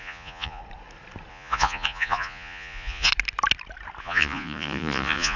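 Stream water sloshing and gurgling around the camera, with many sharp clicks and knocks. In the last second and a half a denser, lower churning as the camera is in bubbling white water.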